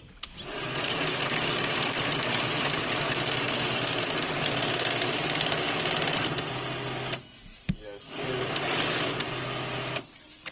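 Glory banknote counting machine riffling a stack of bills through at high speed, counting cash. It runs for about seven seconds, stops briefly with a click, then runs again for about two seconds.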